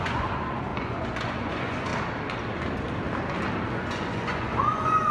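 Game ambience in a hockey arena: a steady hum of distant voices with scattered knocks, and a single shout that rises and falls about four and a half seconds in.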